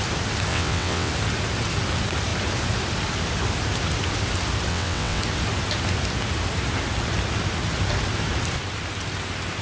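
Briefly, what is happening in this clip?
Steady rain, a dense hiss with scattered drop taps, over a low rumble.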